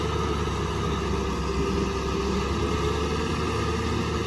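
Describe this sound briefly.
Kubota M6040SU tractor's four-cylinder diesel engine running steadily under load as it works through a flooded, muddy paddy with a rear implement.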